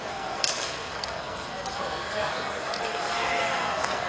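Ice hockey arena sound: steady crowd chatter and voices, with a sharp clack of hockey stick on puck about two-thirds of a second in and fainter clacks a couple of times after.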